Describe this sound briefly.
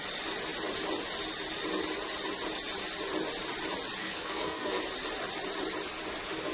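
Shower running.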